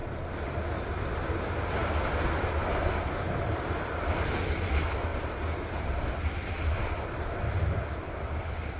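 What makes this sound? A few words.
surfboard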